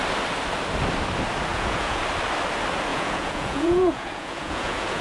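Squall wind and heavy rain on an anchored sailboat, a steady rushing noise with gusts buffeting the microphone. About three and a half seconds in comes one short pitched sound that rises and then falls.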